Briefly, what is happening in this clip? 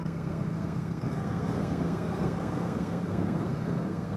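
Motorcycle engine running steadily at highway speed, under wind rushing over the microphone.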